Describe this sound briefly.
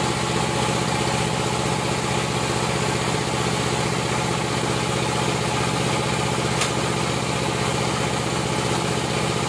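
Sawmill's engine running steadily at idle, an even hum with no change in speed and no cutting, with a few faint knocks on top.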